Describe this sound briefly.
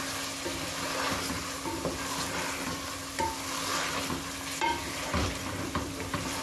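Chicken and masala sizzling in a metal pot while a wooden spoon stirs and scrapes through it, with a few sharp knocks of the spoon against the pot. This is the frying-down (bhuna) stage of the curry, before water is added.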